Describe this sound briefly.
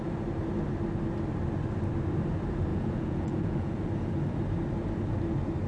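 Car cabin noise while driving: a steady rumble of engine and tyres on the road with a constant low hum, heard from inside the car.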